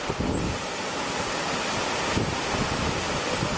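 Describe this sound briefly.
Steady rushing of river water pouring over a low check-dam cascade.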